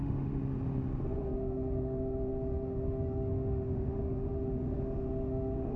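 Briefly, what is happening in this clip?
Honda CBR600RR inline-four running through a Hotbodies Stinger slip-on exhaust under way, its note climbing slowly as it pulls.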